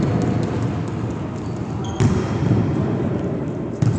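A volleyball being struck during a rally in a gym: two sharp smacks, one about two seconds in and another near the end, each ringing briefly in the hall over steady background noise.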